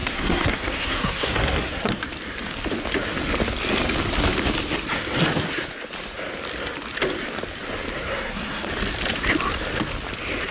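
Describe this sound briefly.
Mountain bike ridden down a dirt singletrack: continuous tyre noise on the trail with frequent knocks and rattles from the bike over bumps and roots, and a low rumble on the microphone.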